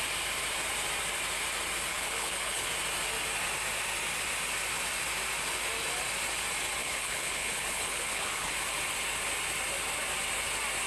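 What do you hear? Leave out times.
A 36-inch band sawmill's blade cutting steadily lengthwise through a large mahogany log, a continuous high sawing noise over the running machine with no pauses.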